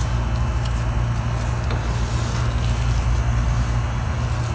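Steady low hum, with a few faint light clicks of a spoon scooping mashed potato filling onto rolled dough.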